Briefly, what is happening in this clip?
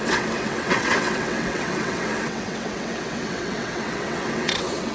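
Cotton candy machine running with a steady whir from its spinning head and motor.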